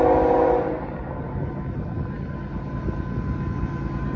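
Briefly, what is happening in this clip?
Diesel locomotive horn on GE test locomotive GECX 2012 sounding a long blast, a short blast and another long blast as the train approaches, over a steady low rumble of engine and rails. After the horn the train rolls by with engine and wheel noise.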